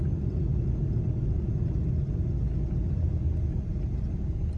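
Steady low rumble inside the cabin of a Boeing 777-300ER rolling along the ground after landing.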